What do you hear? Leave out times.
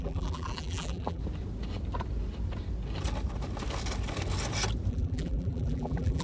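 A person chewing a crunchy, thick fast-food fry dipped in ranch, with soft, irregular crunches, over a low steady hum.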